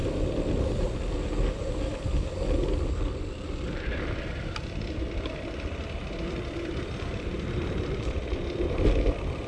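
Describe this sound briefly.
Bicycle ride picked up by a bike-mounted action camera: wind buffeting the microphone over a low road rumble and the rattle of the bike rolling on asphalt.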